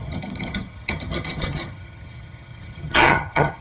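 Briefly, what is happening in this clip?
Hammer and pry bar working loose 120-year-old hardwood floorboards: scattered taps, scrapes and wooden knocks.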